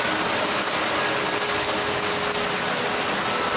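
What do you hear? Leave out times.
Steady rain falling, an even hiss of drops.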